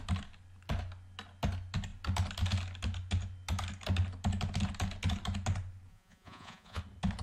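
Typing on a computer keyboard: irregular runs of key clicks, with a short lull near the end.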